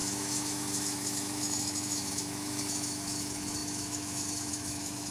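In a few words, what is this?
lawn mower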